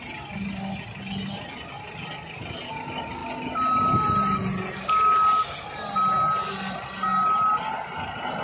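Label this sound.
reversing alarm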